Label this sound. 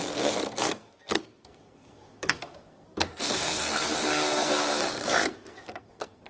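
electric ratchet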